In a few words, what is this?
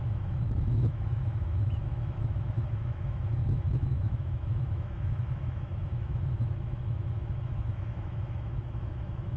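crow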